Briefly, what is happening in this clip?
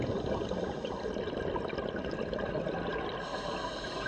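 Scuba regulator breathing heard underwater.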